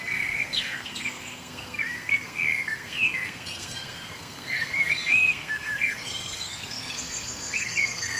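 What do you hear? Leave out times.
Many wild birds singing and chirping together, short overlapping notes all through, over a faint low hum.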